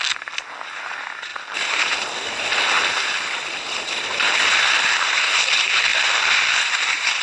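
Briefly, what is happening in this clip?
Cross-country skis swishing along groomed classic tracks.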